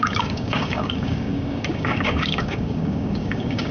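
Water dripping and splashing onto a potter's wheel head around the base of a freshly thrown bowl, in scattered small drips over a low steady hum.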